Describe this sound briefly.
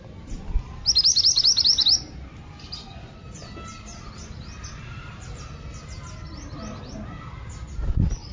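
Minivet (burung mantenan) calling.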